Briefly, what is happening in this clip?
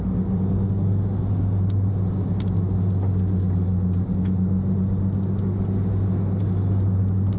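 Car engine and road noise heard inside the car's cabin while cruising: a steady drone at constant revs.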